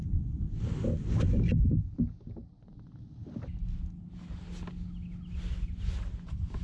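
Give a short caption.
A kayak paddle dipping and pulling through the water in repeated splashing strokes, with water sloshing around the hull.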